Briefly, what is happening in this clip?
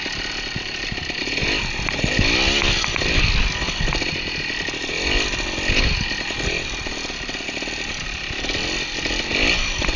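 Trials motorcycle engine running at low revs, blipped up and down in short rises as the bike picks its way over logs and rocks, with a few sharp knocks as the tyres and frame strike the obstacles.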